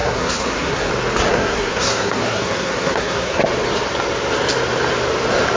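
Steady low room noise in a hangar, with a few faint ticks about midway.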